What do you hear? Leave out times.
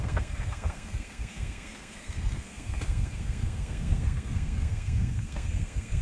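Mountain bike riding down a dirt forest trail, heard from a camera on the bike: low rumble and wind buffeting from the tyres and frame over rough ground.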